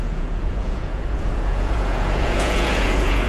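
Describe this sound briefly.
A double-decker bus passing close by.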